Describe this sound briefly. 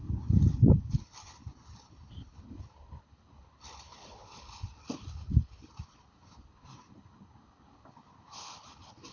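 Plastic roasting sleeve rustling and crinkling as cut potatoes are pushed into it.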